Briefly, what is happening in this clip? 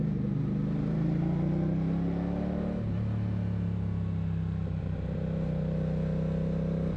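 Yamaha motorcycle engine under way.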